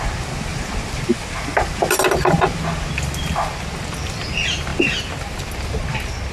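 A metal spoon clinking quickly several times against a ceramic bowl of batter about two seconds in, followed by a few faint high squeaks.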